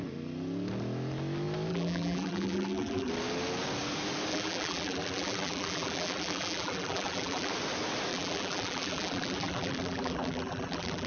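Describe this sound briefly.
A 2013 Yamaha R1's crossplane inline-four engine, heard from the rider's seat. It runs steadily at cruising speed.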